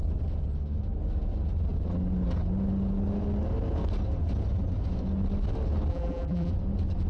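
Rally car engine running hard, heard from inside the cabin over road noise; loud, with the engine note stepping up and down as the revs change.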